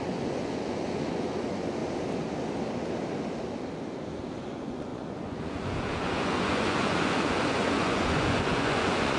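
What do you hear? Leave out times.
Ocean surf breaking and washing, a steady rushing noise with wind buffeting the microphone now and then.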